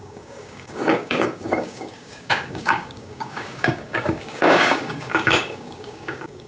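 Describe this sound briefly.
Wooden vise parts being handled and set down on a wooden workbench.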